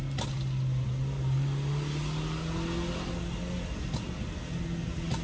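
BMW engine and exhaust heard from inside the cabin, accelerating in a low gear: the note rises steadily for about four seconds, drops out briefly, then carries on at a steady pitch. A few sharp ticks are heard along the way.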